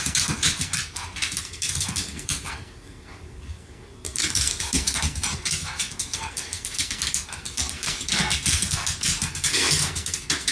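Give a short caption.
A small dog's claws skittering and clicking on a hard vinyl floor as it scrambles after a laser pointer dot. The clicking comes in bursts of rapid taps, with short lulls between them.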